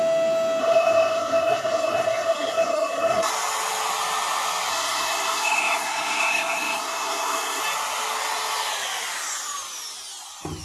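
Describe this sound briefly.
Electric trim router cutting a recess into plywood: a loud, steady machine whine mixed with the rough sound of the bit chewing wood.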